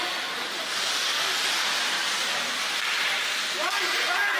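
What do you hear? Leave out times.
Ice hockey rink sound during live play.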